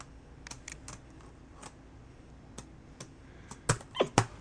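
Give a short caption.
A capuchin monkey striking the keys of a MacBook Pro laptop keyboard.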